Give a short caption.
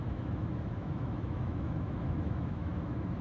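Steady rumble of road, tyre and engine noise heard from inside a vehicle travelling at highway speed.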